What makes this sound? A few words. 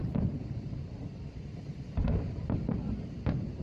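fireworks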